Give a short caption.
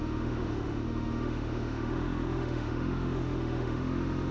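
Quad bike engine running hard on a muddy dirt track, its revs rising and falling as the rider works the throttle.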